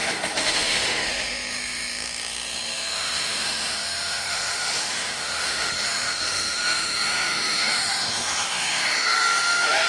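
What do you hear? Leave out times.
Competition motorcycle engine revving hard as the bike accelerates up the hill climb.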